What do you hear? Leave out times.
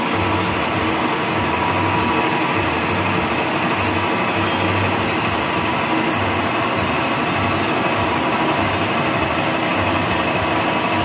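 Automatic drilling machine running steadily, its twist drill boring into the rim of a metal motor body, a continuous machine hum with a few held tones throughout.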